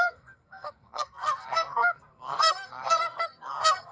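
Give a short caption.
A flock of Canada geese honking, many short honks overlapping in rapid bursts.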